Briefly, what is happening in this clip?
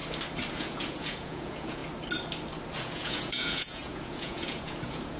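Metal forks clinking and scraping on plates in scattered bursts as two people eat.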